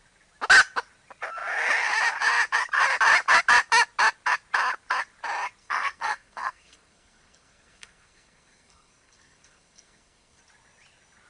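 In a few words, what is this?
chicken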